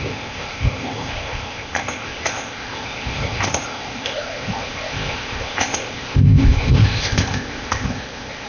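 Computer mouse clicks: short sharp clicks, mostly in close pairs, coming about half a dozen times, with a soft low bump about six and a half seconds in.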